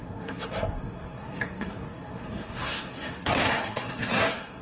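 Hand tools and metal parts being handled during a steering rack job: a few light clicks, then two louder rattling scrapes about three and a half and four and a half seconds in, and a sharp clink near the end.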